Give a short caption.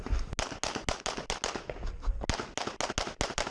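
Rapid pistol fire from a Walther Q5 Steel Frame handgun: many sharp shots in fast strings, often in quick pairs, broken by a couple of brief pauses.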